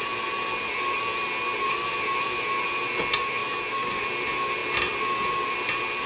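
KitchenAid Ultra Power stand mixer's motor running steadily with a whine, beating cream cheese and sugar, with a few light clicks about halfway through and near the end.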